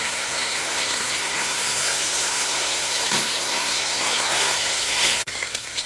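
A whole pack of bacon frying in a large stainless steel pot, the strips still pale and early in cooking: a steady sizzling hiss. One sharp click comes about three seconds in, and the sizzle drops away abruptly about five seconds in.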